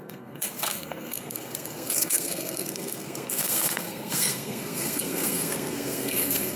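Crumbly goat-manure fertiliser being sprinkled by hand onto the soil of a plastic polybag planter, with soft scattering and two sharp clicks. A low steady vehicle engine hum grows louder in the background from about halfway through.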